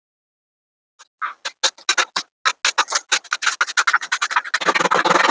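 Kitchen knife chopping fresh coriander on a plastic cutting board: quick sharp taps, about six a second, starting after a second and a half of silence and coming thicker near the end.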